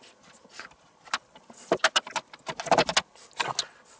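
A run of short metallic clicks and clinks, starting about one and a half seconds in: a rotisserie spit rod and its prong forks being handled against a stainless steel roasting tray.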